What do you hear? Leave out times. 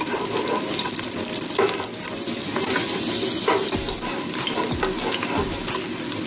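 Chopped garlic sizzling steadily in hot cooking oil in a pot while being stirred.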